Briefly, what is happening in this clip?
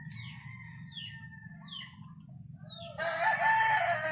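Rooster crowing.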